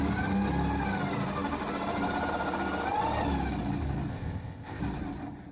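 Shop vacuum running, sucking up insulation dust. Its motor whine wavers up and down as the airflow changes, and it winds down over the last second as it is switched off.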